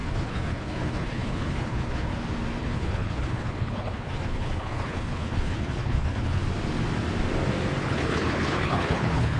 Soundscapes > Urban
250827 182841 PH Traffic and very loud thunderclap in Manila
Traffic and very loud thunderclap in Manila. I made this recording from the entrance of the Mall of Asia, located in Manila, Philippines. One can hear traffic in the wide wet street in front of the mall, and a very loud thunderclap on the left at #0:23. Quite impressive ! Recorded in August 2025 with a Zoom H5studio (built-in XY microphones). Fade in/out applied in Audacity.